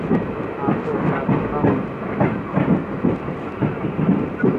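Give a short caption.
Passenger coach wheels clattering over rail joints while the train runs at speed.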